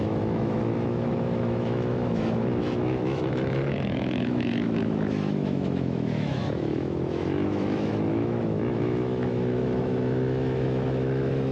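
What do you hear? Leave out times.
Sport quad's engine from the rider's seat, running at road speed.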